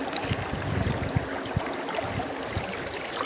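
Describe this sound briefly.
Shallow rocky stream flowing steadily over stones.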